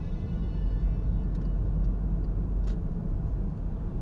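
Steady low rumble of a car driving at highway speed, engine and tyre noise heard from inside the cabin, with a few faint ticks.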